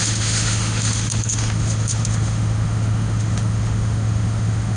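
A steady low drone throughout, with the metal tags on a small dog's collar jingling lightly as it moves during the first couple of seconds.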